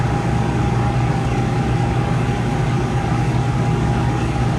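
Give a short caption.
Steady low hum of operating-room equipment running, with a constant whine above it and a few faint ticks.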